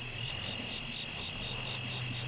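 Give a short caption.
Crickets and other insects chirping steadily in a chorus.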